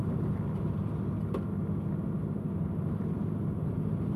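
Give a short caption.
Steady drone of a lorry's engine and tyres on the road at a constant cruising speed, an unchanging low hum over a rumble of road noise.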